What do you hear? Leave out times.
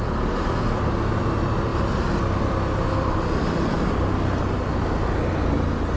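KTM 890 Adventure R's parallel-twin engine running under way, its pitch rising and falling as the throttle changes, over steady wind and road noise.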